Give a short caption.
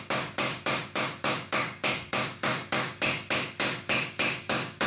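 Hammer drill drilling in stop-start bursts.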